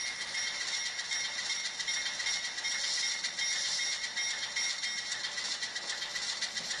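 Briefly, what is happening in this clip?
The factory sound decoder of an N-scale Atlas ALCO S-2 model locomotive playing its diesel engine sound through the model's tiny speaker: a thin, tinny, steady engine chug with almost no bass as the locomotive pulls its train.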